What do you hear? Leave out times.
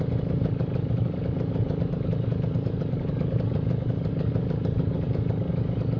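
Motorcycle engine running at a steady, even pitch, with a constant rushing noise over it.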